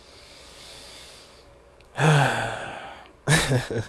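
A man's long, breathy sigh with his voice falling in pitch, about two seconds in, after a faint breath in, then a short chuckle of a few quick pulses near the end.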